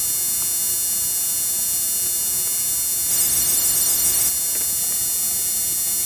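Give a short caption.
Steady hiss with a thin high-pitched whine from the camcorder's own recording noise, and no clear sound event.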